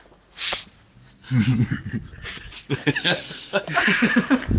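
A short, sharp breath out about half a second in, then men's voices and laughter.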